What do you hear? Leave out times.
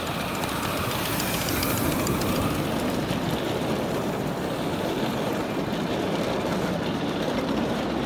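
A miniature live-steam locomotive running past with a loud, steady rush of steam and exhaust.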